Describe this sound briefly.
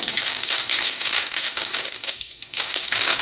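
Foil wrapper of a Pokémon booster pack crinkling as it is opened by hand and the cards are pulled out.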